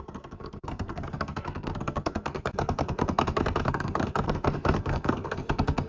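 Rapid, continuous rattling of a school desk and bench shaken by a trembling student's legs, a fast clatter that grows louder.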